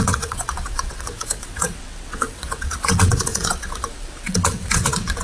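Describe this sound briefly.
Typing on a computer keyboard: irregular runs of key clicks with short pauses between words.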